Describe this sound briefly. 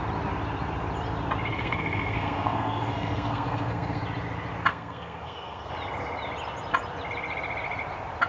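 Wild turkeys calling.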